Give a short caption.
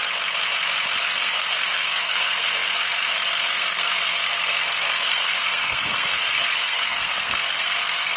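Pickup tow truck's engine idling steadily as its motorcycle lift raises the bike onto the bed.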